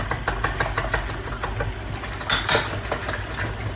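A utensil beating a milk-and-egg mixture in a glass measuring cup, ticking against the glass about six times a second, with two louder clacks about two and a half seconds in.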